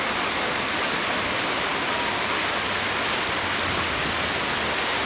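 Large public fountain's water jets and spilling water making a steady, unbroken rush.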